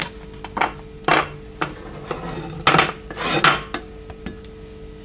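Kitchen dishes and utensils being handled, with about eight sharp knocks and clinks; the loudest come about one and a half, three and three and a half seconds in, over a faint steady hum.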